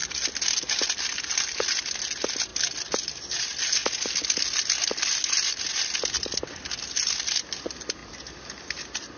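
Crinkling and rustling of plastic packaging being handled, with many small clicks. The dense rustle eases about seven and a half seconds in, leaving only occasional clicks.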